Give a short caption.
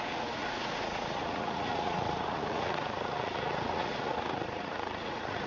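Airbus H135 helicopter hovering low and settling to land: steady rotor noise with a high, even turbine and fenestron tail-rotor whine, swelling slightly now and then.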